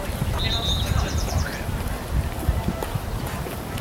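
Wind rumbling unevenly on the microphone, with a bird singing a short run of repeated high notes about half a second in, and faint distant voices.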